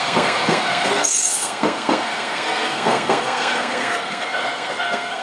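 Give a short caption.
Tokyu 300 series electric tram pulling away and running past at low speed. Its wheels click over rail joints several times over a steady electric hum.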